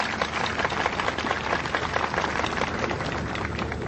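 A crowd applauding, many hands clapping at once.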